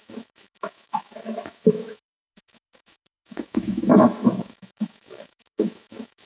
Tündern, Hameln, Germany Underwater Sounds Weser Lakes - UNDERWATER SOUNDS (Lakes at the Wesser)
Sounds underwater at the lake along the Weser river in Hameln, recorded with Underwater camera and microphones for underwater sound recordings. Recording took place in July 2017.